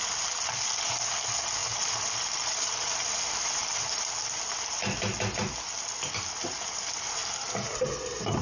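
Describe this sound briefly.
Diced potatoes and onions sizzling steadily in oil in a frying pan.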